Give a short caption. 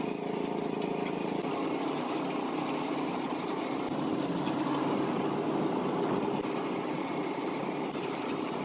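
Small engine of a portable drum concrete mixer running steadily under load while the drum turns, with some knocks and clicks on top.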